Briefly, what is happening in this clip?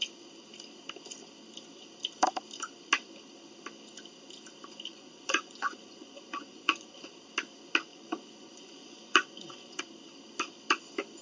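People chewing and eating close to the microphone: scattered soft mouth sounds and small sharp clicks at irregular intervals.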